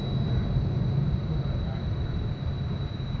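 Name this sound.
rail conveyor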